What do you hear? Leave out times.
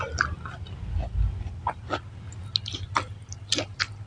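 A person chewing a mouthful of food.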